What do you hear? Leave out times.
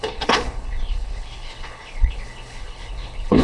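Hammer knocking on wooden boards.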